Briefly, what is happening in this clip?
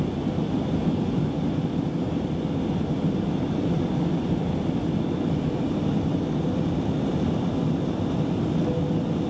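Steady cabin noise of an airliner in flight: jet engines and rushing air, heard from inside the cabin.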